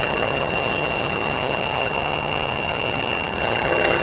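Small four-wheeled diesel shunting locomotive running slowly as it hauls a short train along the track towards the listener, with a steady high whine over the engine noise.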